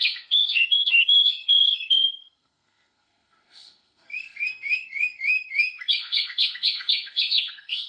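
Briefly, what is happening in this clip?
Black-crested bulbul (kutilang emas) singing.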